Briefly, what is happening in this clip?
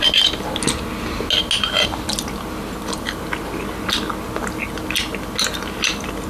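Metal spoon clinking and scraping against a dish of overnight oats: a dozen or more irregular, sharp clinks, each with a short ring.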